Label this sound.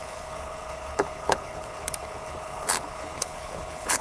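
ratchet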